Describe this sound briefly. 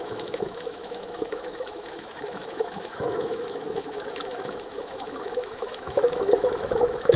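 Underwater ambience picked up by a submerged camera: a steady hiss scattered with faint clicks.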